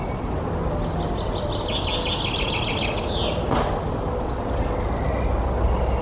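Garden birdsong over a steady low background rumble: a songbird sings a fast trill of repeated high notes for about two seconds, ending in a quick falling flourish, with fainter short calls later on. A single sharp click sounds a little past halfway.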